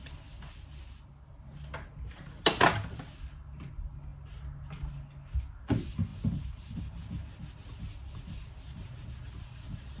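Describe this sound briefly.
Cloth wiping dust off a furniture surface in irregular rubbing strokes, with a few louder bumps and scrapes as things on it are moved.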